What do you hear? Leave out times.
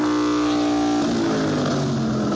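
Ford Mustang GT's 5.0-litre V8 revved hard while standing still, through a loud exhaust.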